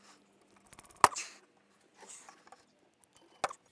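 Handling noises while a new mower and its packaging are worked loose from a crate: faint scuffing, a short rattle just before a second in, and two sharp clicks, the loudest about a second in and another near the end.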